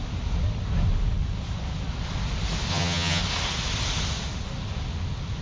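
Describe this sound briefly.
Heavy surf breaking against a lava-rock coastline.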